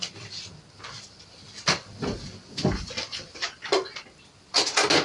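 Cardboard toy box and its packaging being handled and pried at: scattered light knocks and taps, then a dense run of rapid crackling rustles near the end.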